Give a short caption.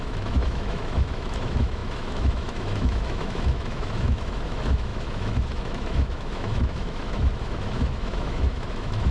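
Heavy rain falling on a car's roof and windshield, heard from inside the cabin: a dense, steady patter over a heavy low rumble.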